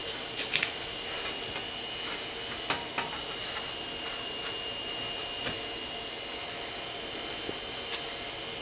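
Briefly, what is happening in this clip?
Steady fan hum with a faint high whine.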